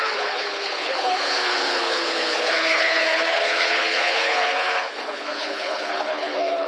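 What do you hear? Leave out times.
Two 1000cc road-racing superbikes at full race revs riding close together.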